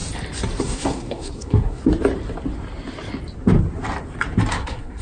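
Nigerian dwarf goats feeding at a plastic feed bin: scattered soft knocks and rustles of muzzles in the bin and hooves in straw bedding, with one sharper knock about three and a half seconds in.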